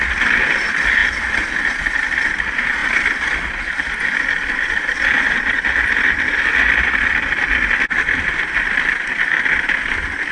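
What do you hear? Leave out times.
Dog sled runners hissing steadily over a packed snow trail as a husky team pulls the sled along, with an uneven low rumble underneath.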